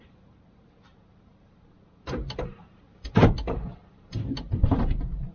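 Clicks, knocks and scraping from a car stereo head unit and plastic dash parts being handled and worked loose. They come in four short clusters, starting about two seconds in.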